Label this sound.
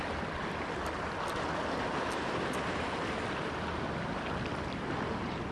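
sea waves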